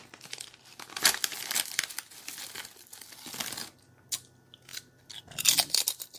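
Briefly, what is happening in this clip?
Bubble gum being chewed close to the microphone.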